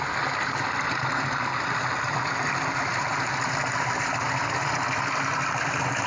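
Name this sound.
flowing water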